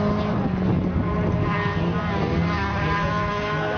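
Several folkrace cars' engines running at high revs on a dirt track, their overlapping notes shifting in pitch as they accelerate and lift through the corners.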